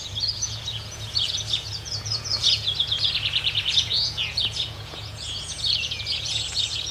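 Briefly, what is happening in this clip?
Garden songbirds singing, with rapid trills and chirps.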